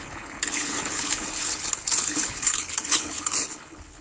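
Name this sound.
boiling curry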